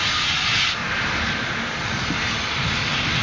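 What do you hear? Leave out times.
J94 'Austerity' 0-6-0 saddle-tank steam locomotive working hard up a 1-in-50 gradient with a heavy train.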